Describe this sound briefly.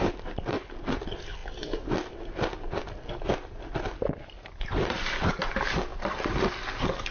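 Close-miked crunching and chewing of frozen shaved ice: a dense, irregular run of crisp crackling bites and crunches as mouthfuls of ice are broken up between the teeth.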